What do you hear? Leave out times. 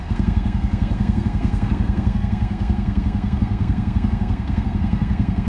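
Jawa 42 Bobber single-cylinder motorcycle engine and exhaust running steadily at an even, fast pulse.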